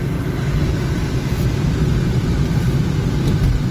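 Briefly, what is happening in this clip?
Steady low rumble of a car driving, heard from inside the cabin: road and engine noise mixed with strong wind pressing on the car.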